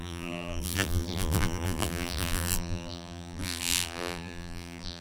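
Scattered bird chirps in the background, with a run of sharp clicks and a couple of brief rustles from a handheld camera being turned and handled.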